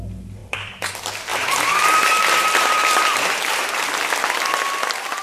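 The low ring of taiko drums dies away. An audience then applauds, with a long high whistle held over the clapping twice. The sound cuts off abruptly near the end.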